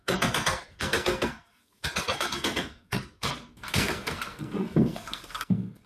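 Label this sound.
rubber mallet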